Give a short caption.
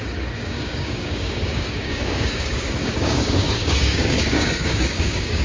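Freight train rolling past.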